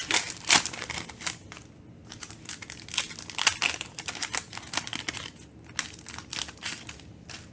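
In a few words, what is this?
card pack wrapper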